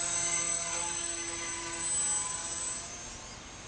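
Night Razor RC delta wing's electric motor and propeller whining as the plane is hand-launched, the sound dropping away about three seconds in as it flies off.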